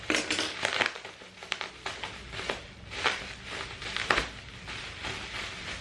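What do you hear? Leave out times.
Plastic bubble-wrap packaging crinkling and crackling as it is torn open by hand and pulled off a paperback book.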